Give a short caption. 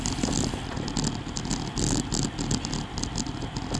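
Road bike riding at about 20 mph: tyre noise on the asphalt and wind on the microphone.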